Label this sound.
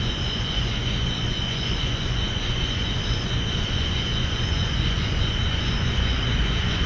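cricket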